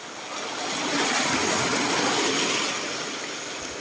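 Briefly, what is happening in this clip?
Small sea waves washing in and out over a pebble shore.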